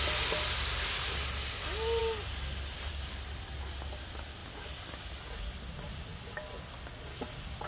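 Water poured into a pot of hot oil and frying curry masala, hissing and sizzling with a burst of steam: loud at first, then dying down steadily over the next few seconds.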